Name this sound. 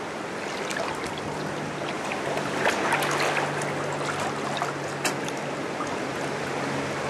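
water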